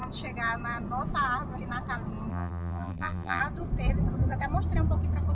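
Steady low rumble of a car's engine and tyres heard inside the moving car's cabin, growing louder about three and a half seconds in, under a person talking.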